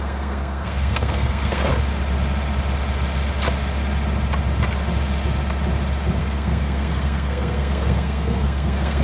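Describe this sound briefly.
Kobelco SK50 mini excavator's diesel engine running steadily, with frequent short clanks and knocks from the machine at work.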